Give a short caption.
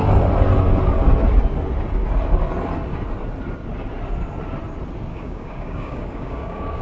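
Motor scooter on the move.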